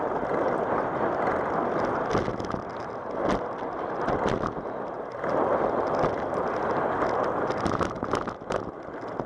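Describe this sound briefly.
Rolling noise of a bicycle on a cracked asphalt path, heard from a camera mounted on the bike: a steady rough hiss with sharp knocks here and there as the tyres hit cracks and bumps.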